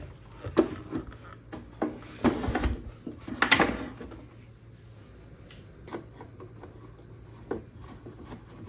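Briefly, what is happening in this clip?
A screwdriver backing screws out of the plastic chassis of a Zodiac TX35 robotic pool cleaner, and hands handling its plastic parts. Scattered scrapes, rubs and clicks come at uneven intervals.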